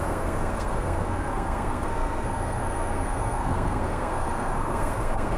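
Steady road noise of a car cruising at about 50 mph, heard from inside the cabin through a windshield-mounted dash cam's microphone.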